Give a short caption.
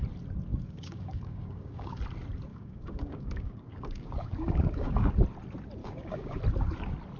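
Canoe paddle strokes in lake water, the blade dipping and splashing at an uneven pace, with occasional light knocks from the paddle and gear in the canoe. Wind rumbles on the microphone underneath.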